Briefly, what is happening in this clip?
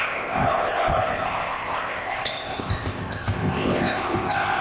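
Spectators and players talking and shouting in a gym over a basketball bouncing on the hardwood court, with the echo of a large hall.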